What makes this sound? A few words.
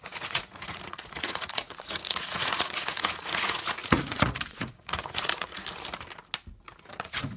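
plastic packaging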